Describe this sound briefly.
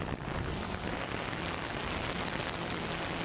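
DJI Phantom quadcopter's motors and propellers giving a steady low buzz, mixed with wind rushing over the microphone.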